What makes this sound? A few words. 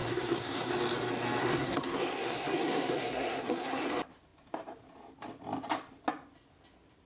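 drill press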